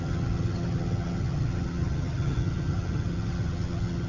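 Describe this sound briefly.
Deutz-Fahr Agrotron M620 tractor's diesel engine running steadily under load while compacting a grass silage clamp.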